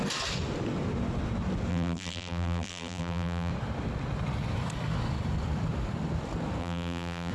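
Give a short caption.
Vehicle engine and traffic noise during a slow road ride.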